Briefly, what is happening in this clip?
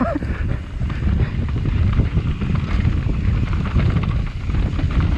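Wind buffeting the microphone of a Kona Process 153 CR DL mountain bike ridden fast down a dirt trail, with the tyres on the dirt and the bike rattling and knocking over rough ground.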